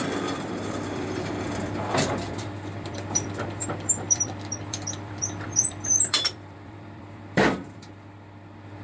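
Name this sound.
band sawmill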